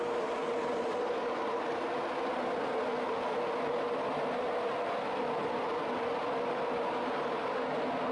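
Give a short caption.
Electric intercity passenger trains running along the station platforms: a steady, loud rolling noise of wheels on rail with a steady hum beneath it.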